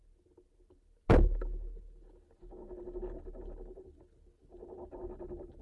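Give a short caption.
A wooden band-powered speargun firing underwater.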